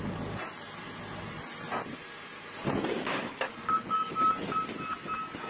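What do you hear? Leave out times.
A heavy machine's engine running steadily.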